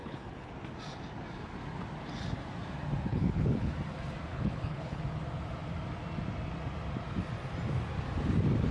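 City road traffic: cars passing on a busy road, a steady rumble that swells about two and a half seconds in and again near the end.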